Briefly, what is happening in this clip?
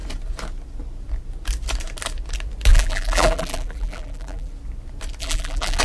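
Shiny plastic-foil wrappers of 2017 Donruss Optic Baseball card packs crinkling and tearing as they are ripped open by hand, with cards handled in between.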